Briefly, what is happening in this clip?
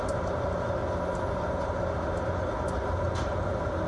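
Steady drone of a fishing vessel's engines and machinery, a low hum under the rush of wind and rough sea, with a few faint clicks.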